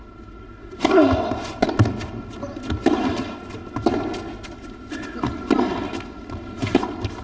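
Tennis serve and rally: a serve about half a second in, then the ball struck by rackets and bouncing on an indoor court, with sharp hits roughly once a second.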